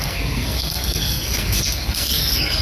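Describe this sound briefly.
Birds chirping and calling, some calls sliding down in pitch, over a steady low rumble, with a few short faint clicks.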